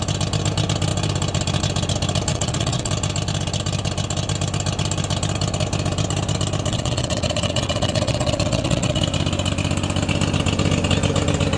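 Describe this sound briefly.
2001 Mercury 50 hp two-stroke outboard engine idling steadily on a test stand, with water splashing from its lower unit as it runs on a hose water supply.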